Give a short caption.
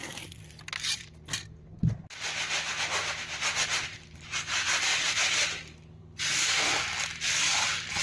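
Dry green mung beans rustling and sliding across a woven bamboo tray as the tray is shaken and the beans are spread by hand while they are picked over: a hissing rattle in repeated bursts.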